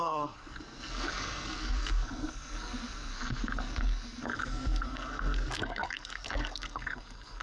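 Water sloshing and splashing against a GoPro's waterproof housing held at the sea surface, with a low rumble and the hiss of a breaking wave. Sharp splashing crackles come thick in the second half as the camera dips in and out of the water. A short rising call sounds at the very start.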